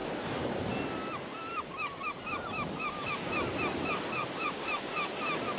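A flock of birds calling: a fast run of short, hooked calls, about four a second, over a steady rushing background that slowly grows louder.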